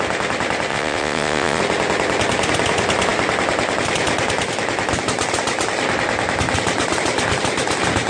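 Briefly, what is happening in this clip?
Many machine guns firing at once in a continuous barrage, shots overlapping so thickly that there is no break between bursts.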